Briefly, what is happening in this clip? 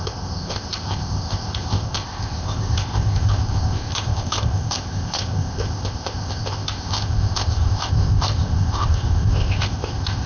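A person chewing food close to the microphone, with many irregular clicking mouth sounds. Crickets chirr steadily in the background.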